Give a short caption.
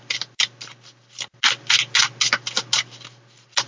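A deck of tarot cards being shuffled by hand.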